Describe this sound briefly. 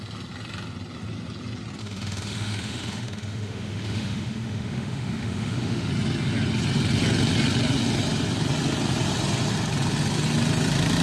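Engines of a field of small dirt-track race cars circling the track.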